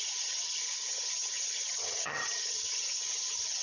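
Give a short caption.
Mutton and whole spices sizzling in hot oil in an aluminium pressure cooker, a steady hiss.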